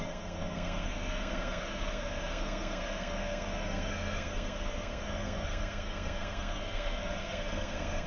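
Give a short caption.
Kubota compact tractor's diesel engine running steadily at idle.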